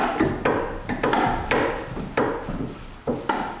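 Repeated knocks and creaks, roughly two a second with a sharper one near the end, from the brake linkage of an old Harley-Davidson golf cart being worked to check that the brakes function.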